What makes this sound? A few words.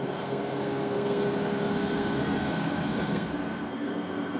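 factory machinery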